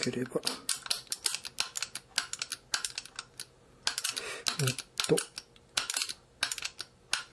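Many quick, irregular metal clicks and small rattles from the parts of a rifle lower receiver being handled and fitted during trigger assembly.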